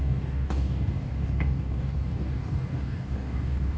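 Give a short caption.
Yamaha FJR1300P police motorcycle's inline-four engine idling steadily, heard close to its exhaust mufflers.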